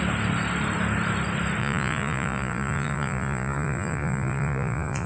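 Steady outdoor background: a low rumble and a hiss that fades about five seconds in, over a thin, steady high whine, with a faint click about three seconds in and another near the end.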